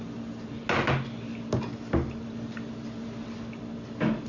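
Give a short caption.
Kitchen utensils knocking against a plastic cutting board on a wooden table as a rolling pin is put aside and a table knife taken up.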